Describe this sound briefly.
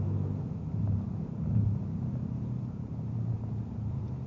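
Low, steady rumble of motor vehicle engines, city traffic running on.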